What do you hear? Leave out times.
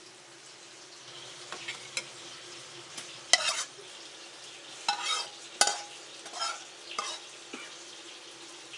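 Cooking sounds: scattered clicks and clatters of utensils against a pan over a low steady hum.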